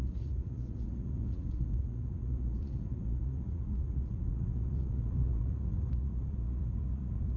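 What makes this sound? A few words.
car engine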